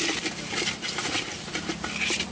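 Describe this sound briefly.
Leafy twigs rustling and crackling as they are picked and stuffed into a clay pot.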